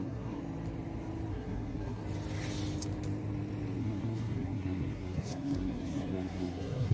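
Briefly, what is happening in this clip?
A motor running steadily: a low hum with a held tone.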